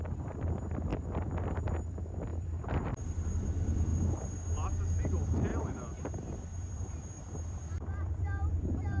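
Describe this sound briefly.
Wind buffeting the microphone on a ferry's open deck over a steady low rumble, with voices heard briefly now and then.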